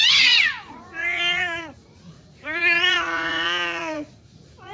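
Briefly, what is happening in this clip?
Cat meowing.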